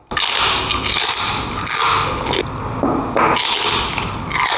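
A person biting into and chewing food close to the microphone, in mukbang style, with loud noisy bursts of mouth and food sounds about once a second. It begins after a brief silence.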